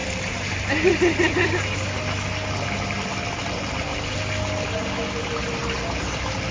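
Water trickling steadily over a low, steady hum, with a short louder wavering sound a little over half a second in.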